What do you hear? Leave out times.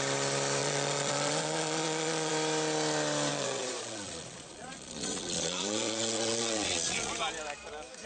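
Portable fire-sport pump engine revving up to full speed and running steadily and loudly while pumping water.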